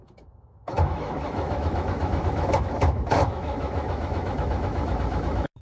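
Starter motor cranking the Freightliner Columbia's diesel engine, which turns over steadily but never fires, until the sound cuts off suddenly near the end. It is a crank-but-no-start that the owner suspects lies in the ECM or its fuses.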